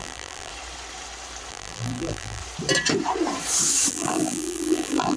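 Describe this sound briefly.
Chicken pieces frying in oil in a large metal pot over a wood fire, stirred with a metal ladle.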